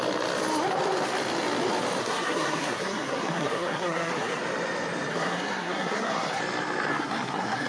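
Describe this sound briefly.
Distant drone of racing powerboat engines mixed with a helicopter's rotor and engine, running steadily with slow glides in pitch.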